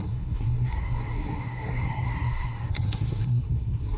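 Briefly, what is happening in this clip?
Mountain bike ridden along a dirt singletrack, heard from a camera on the bike or rider: a constant heavy low rumble of wind buffeting and trail vibration.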